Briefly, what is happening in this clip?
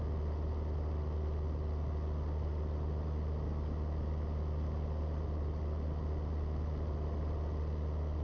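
Cessna 172's piston engine and propeller droning steadily in level cruise flight, a loud, deep, unchanging hum.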